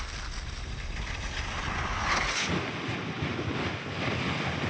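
Wind buffeting the microphone as a team of sled dogs runs over snow. About two and a half seconds in, the low rumble drops away and a busier rushing noise from the moving dog sled carries on.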